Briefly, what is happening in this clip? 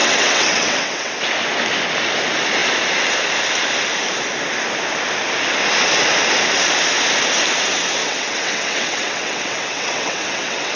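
Ocean surf.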